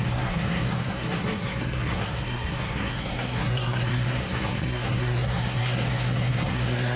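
Oil Creek & Titusville passenger coaches rolling past: a steady rumble and hiss of wheels on the rails with a constant low hum underneath, heard from inside a car through the windshield.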